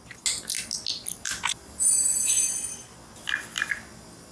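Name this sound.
food preparation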